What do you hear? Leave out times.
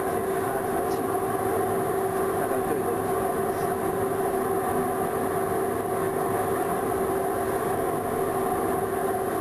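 Steady mechanical drone of a motor running at constant speed, with a constant hum over a broad rushing noise and no change in pitch or level.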